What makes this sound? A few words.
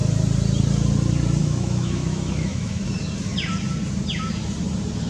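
traffic rumble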